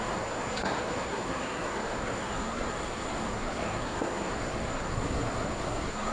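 Open-air ground ambience: a steady wind-like hiss on the microphone with a thin high-pitched whine underneath. A short sharp click comes about a second in, a fainter knock about four seconds in, and a few small knocks near the end.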